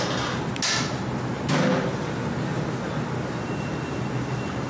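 Two drum hits on a floor tom, about a second apart, the second louder and deeper, over steady background noise and a low hum.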